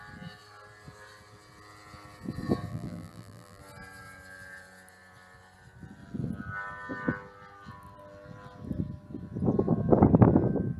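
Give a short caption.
Distant DA-100 two-stroke gas engine with canister exhaust on a 2.6 m Extra 330 RC aerobatic plane: a faint drone whose pitch rises and falls with throttle and manoeuvres.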